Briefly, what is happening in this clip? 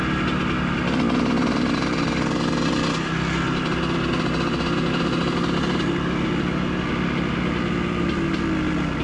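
Dirt bike engine running while riding a trail, its pitch rising and falling with the throttle.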